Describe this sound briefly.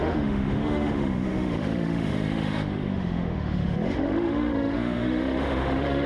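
Motocross dirt bike engine close to the on-board camera, revving hard and dropping off again and again.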